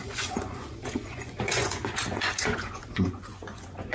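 Scattered sharp clicks and light clatter at a table, with a louder knock near the end, as fresh waffles are cut and tasted.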